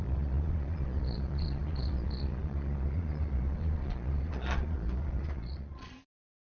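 Outdoor ambience: a steady low rumble with four faint high chirps about a third of a second apart and a few faint clicks. The sound then cuts off suddenly into silence.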